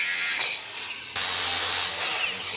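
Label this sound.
power tool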